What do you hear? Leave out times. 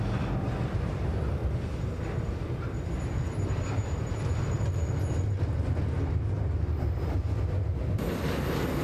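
Container wagons of a freight train rolling past on a curve: a steady low rumble with wheels clattering over the rail joints in a rapid clickety-clack.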